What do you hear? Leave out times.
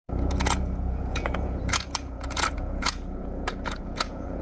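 Tokyo Marui Type 89 gas blowback airsoft rifle firing strings of sharp shots, the blowback bolt cycling with each one.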